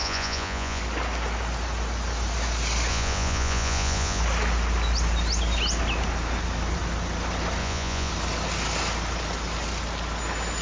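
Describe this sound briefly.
Open-air riverside ambience: a steady low rumble under a broad hiss, with birds chirping in quick runs of three or four short high notes, several times.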